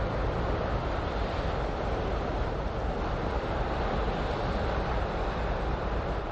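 Steady rush of wind on the microphone mixed with the water wash of a containership passing close, with a low rumble underneath.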